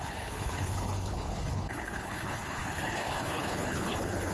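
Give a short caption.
Land Rover engine and tyre noise as the vehicle drives along a rough unsurfaced green lane.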